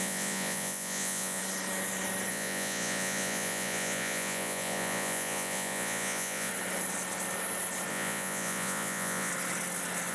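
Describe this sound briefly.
Radio-controlled scale model helicopters running, one of them an Agusta A119 Koala model: a steady high whine over a steady low rotor hum.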